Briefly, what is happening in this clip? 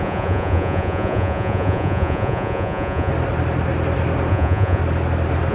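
Cessna 172's engine and propeller droning steadily, heard from inside the cockpit as a loud, even drone with a low hum.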